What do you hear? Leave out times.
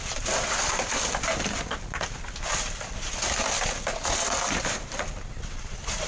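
Hoe scraping through volcanic sand and gravel, with sand and stones tipped and rattling into a steel wheelbarrow and through a hand sieve.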